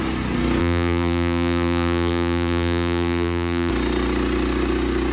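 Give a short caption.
Gasoline engine of a portable band sawmill running under load as the blade cuts a log into lumber.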